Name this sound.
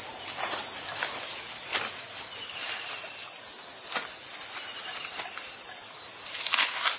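insects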